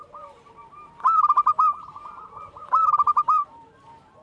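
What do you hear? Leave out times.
Zebra dove (perkutut) singing in its clear, flute-like voice: four loud phrases of quick, clipped cooing notes with softer notes between them.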